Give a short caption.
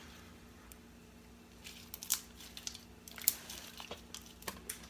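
Crunchy homemade slime being poked and squeezed between the fingers, giving small irregular crackles and pops.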